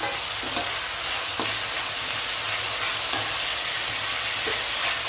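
Chopped vegetables sizzling in hot oil in an ordinary (not non-stick) kadai on a high flame: a steady frying hiss. A spatula stirring them clicks against the pan every second or so.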